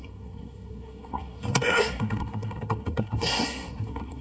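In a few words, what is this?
person drinking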